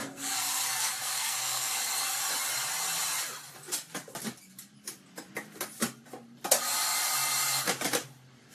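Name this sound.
hair clipper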